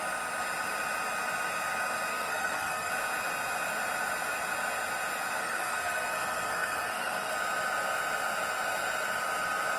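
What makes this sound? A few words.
heat gun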